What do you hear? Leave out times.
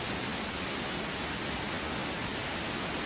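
Rushing stream water running over rocks in small rapids, a steady, even rush.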